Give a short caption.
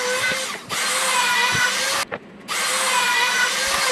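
CNC router spindle cutting plywood.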